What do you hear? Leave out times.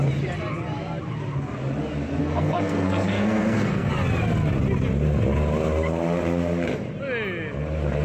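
Rally car engine revving hard on the stage.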